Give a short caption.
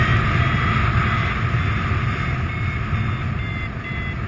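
Paraglider variometer beeping in a fast chain of short tones whose pitch rises and falls with the climb rate, the sign of the glider climbing in the cliff's lift. Steady wind rush on the microphone from the airflow runs under it.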